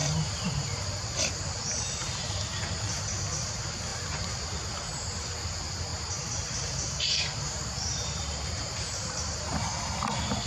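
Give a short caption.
Steady high-pitched drone of an insect chorus, with a low outdoor rumble beneath.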